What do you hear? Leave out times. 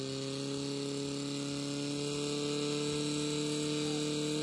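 Portable fire pump engine held at high revs, a steady loud drone pumping water through the attack hoses to the spraying nozzles.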